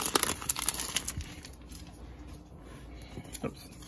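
Foil wrapper of a Pokémon card booster pack crinkling and tearing as it is pulled open by hand. The dense crackle lasts about a second and a half, then turns quieter with a couple of soft clicks as the cards are handled.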